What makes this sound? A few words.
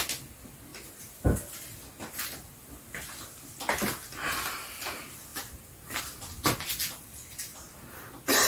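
cough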